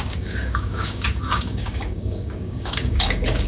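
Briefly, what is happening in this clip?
Water splashing and pouring as a person bathes.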